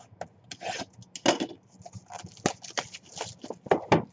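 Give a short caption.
Hands opening a small cardboard box: scattered scrapes, rubs and taps of cardboard.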